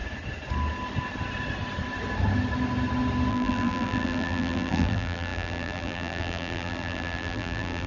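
CNC router's axis drive motors whining as the gantry runs to its origin position. The whine starts about half a second in, a lower hum joins about two and a half seconds in, and both stop about five seconds in as the machine comes to rest, with a faint steady high tone underneath.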